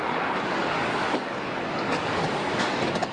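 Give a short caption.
Car assembly-line noise: a steady machinery din with scattered sharp clicks and knocks.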